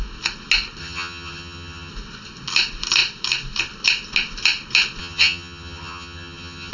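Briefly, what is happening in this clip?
Small paring knife chopping garlic cloves on a wooden cutting board.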